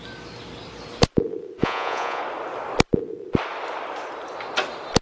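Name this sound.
pistol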